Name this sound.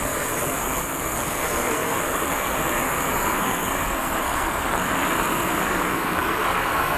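jet airliner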